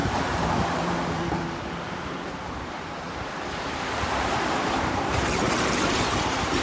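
Wind rushing over the microphone as a steady noise that swells about two-thirds of the way through, broken by a brief dropout in the audio near the end.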